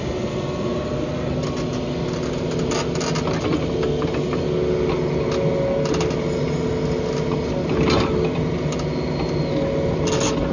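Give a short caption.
Compact tracked excavator's diesel engine running steadily under working load, with the bucket scraping and dropping clay soil into a trench. A few sharp scrapes and knocks of the bucket stand out now and then.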